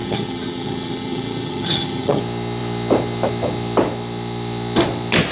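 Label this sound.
nail gun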